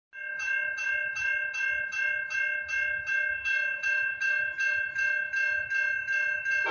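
Railroad grade-crossing bell ringing in steady strikes, about two and a half to three a second. Just before the end, the approaching passenger train's horn starts to blow, a held chord that drowns out the bell.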